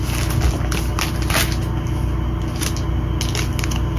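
Plastic and paper packaging handled and crinkled, with a few short sharp crackles, the loudest about one and a half seconds in.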